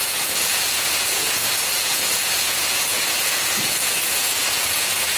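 Cheese dakgalbi (spicy chicken, cabbage and rice cakes) sizzling steadily in a tabletop griddle pan as it cooks.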